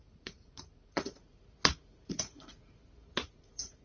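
Small pieces of dry, varnished soap snapped apart between the fingers: a string of short, sharp cracks at irregular intervals, about eight in four seconds, the loudest a little under two seconds in.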